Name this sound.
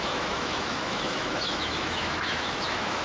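sparrow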